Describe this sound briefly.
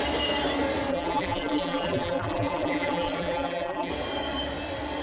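Double-stack intermodal well cars rolling past, with a steady rumble of steel wheels on the rails and several steady ringing tones over it.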